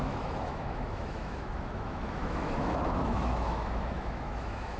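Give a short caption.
Road traffic: a steady rumble of cars driving past.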